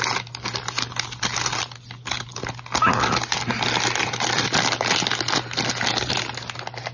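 Thin clear plastic zip-top bag crinkling and rustling as hands handle jewelry inside it, getting louder about two and a half seconds in.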